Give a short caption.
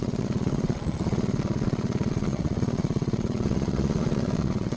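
Predator 212 Hemi single-cylinder four-stroke engine on a Coleman CT100U mini bike running under way at a steady speed, a loud even drone with a few brief dips in revs.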